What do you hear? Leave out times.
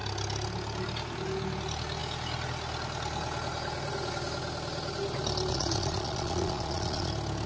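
Tractor diesel engine running steadily while towing a trailer.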